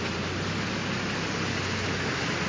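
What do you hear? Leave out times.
Extremely heavy rain pouring down on a street and pavement, a steady dense hiss.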